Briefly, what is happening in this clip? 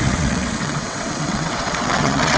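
Hunter WOLF six-wheeled unmanned ground vehicle running as it drives onto a sand ramp and starts to climb, a steady low hum.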